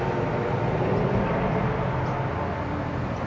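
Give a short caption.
Steady road traffic noise, swelling and fading as vehicles pass.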